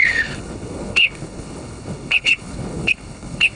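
Shepherd's whistle blown as signals to herding dogs: one long note that slides down in pitch, then a string of short, sharp pips.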